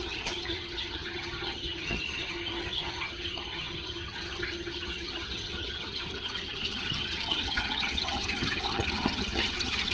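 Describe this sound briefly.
Small pump-fed tabletop water fountain running: a thin stream of water falling from a spout and splashing steadily into a shallow bowl and basin below.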